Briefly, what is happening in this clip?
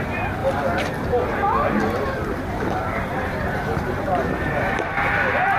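Players and spectators calling out and chattering, with no one voice clear.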